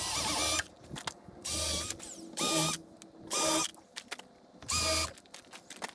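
Cordless drill with a countersink bit boring pilot holes in a door jamb. It runs in five short bursts, each under a second, with a motor whine between pauses.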